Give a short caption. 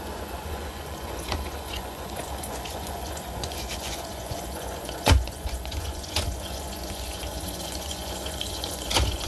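Water running and splashing in a toy plastic kitchen sink as a small cloth is rubbed and swished in the basin, with a few sharp clicks of plastic toy pieces.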